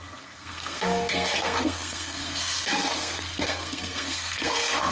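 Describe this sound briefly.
Marinated chicken being stirred into a large pot of fried onion-tomato masala.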